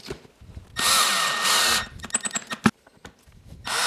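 Cordless drill driving pocket-hole screws into plywood: the motor runs for about a second, a few sharp clicks follow, then it starts again near the end.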